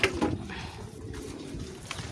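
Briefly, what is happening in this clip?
Day-old turkey poults and chicks peeping faintly in a cardboard brooder box, over rustles and knocks from a hand handling the box edge and its plastic cover.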